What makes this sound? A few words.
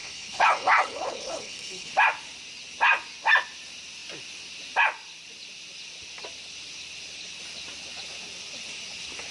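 dog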